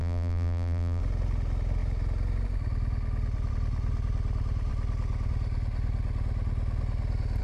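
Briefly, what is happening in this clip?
2016 BMW R1200GS Adventure's liquid-cooled boxer-twin engine running steadily at low revs as the motorcycle rolls slowly. It is heard through a microphone on the rider's helmet chin bar.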